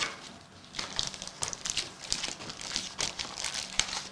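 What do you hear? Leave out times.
Plastic wrapping torn and crinkled as a Topps Finest baseball card box is opened by hand and its card packs pulled out.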